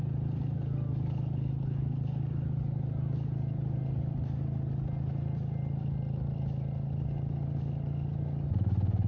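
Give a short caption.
Motorcycle engine running steadily while riding.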